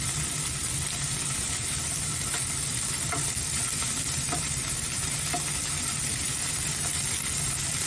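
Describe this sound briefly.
Sliced kielbasa sizzling in a hot nonstick frying pan, the sizzle growing steadily louder.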